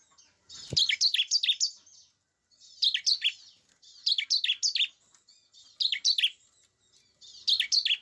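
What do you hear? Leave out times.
Bar-winged prinia (ciblek) singing.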